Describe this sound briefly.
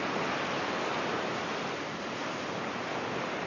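Ocean-wave sound.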